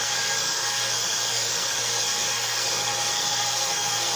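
Steady whirring rush of a cooling fan, with a thin steady whine and a faint low hum in it.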